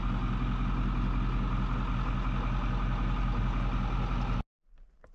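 Detroit Diesel 3-53 three-cylinder two-stroke diesel running steadily at an even idle, cutting off abruptly near the end.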